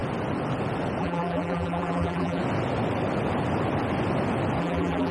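Water rushing over a river weir: a steady, even rush of white water, growing slightly louder towards the end.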